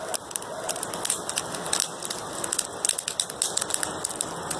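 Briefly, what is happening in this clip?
Wood campfire of stacked sticks crackling: a dense run of irregular sharp pops over a soft rush of flame, with a few louder snaps among them.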